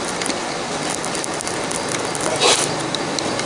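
Soldering iron tip melting and scraping through hardened, charred glue on a TV speaker's cone near the voice-coil lead, giving faint scattered crackles and ticks over a steady hiss. A brief, louder scrape comes about two and a half seconds in.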